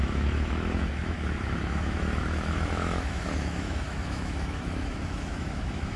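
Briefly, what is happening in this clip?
Road traffic: cars and motorcycles passing, over a steady low rumble of engines and tyres.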